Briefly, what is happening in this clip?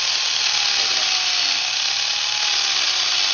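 Chainsaw cutting into the wood of a large bonsai trunk.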